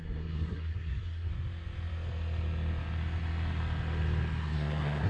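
2008 Yamaha Grizzly 450 ATV's single-cylinder engine running steadily at low speed, picking up a little in pitch and loudness near the end.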